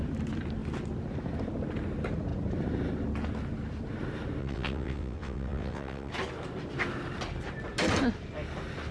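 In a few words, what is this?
voices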